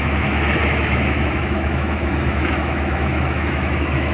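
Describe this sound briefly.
Tata Hitachi excavator's diesel engine running steadily with a deep, even hum as the machine lowers itself off a flatbed trailer.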